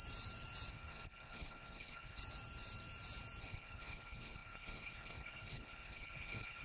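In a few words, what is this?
cricket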